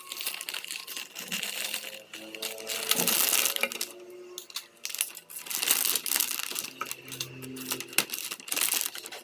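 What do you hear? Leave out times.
Small plastic robot-kit parts clicking and clinking as they are handled and pulled apart, with a plastic bag crinkling now and then.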